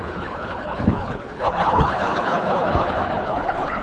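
A group of people laughing and chattering, many voices overlapping, growing louder about two seconds in, with a couple of low thumps.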